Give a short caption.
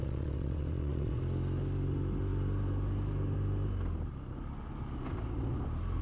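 BMW R nineT's air/oil-cooled boxer twin engine running on the move, its pitch rising and falling with the throttle.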